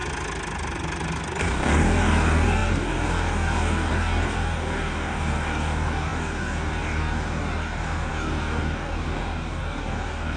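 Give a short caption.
Massey Ferguson 385 tractor's four-cylinder diesel engine running while pulling a tined cultivator through the soil.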